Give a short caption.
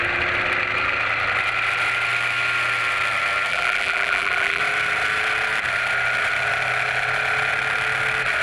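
Track motorcycle's engine at high revs under hard acceleration.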